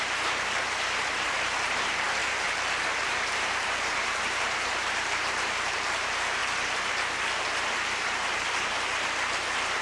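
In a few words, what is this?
audience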